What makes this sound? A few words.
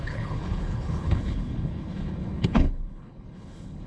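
car door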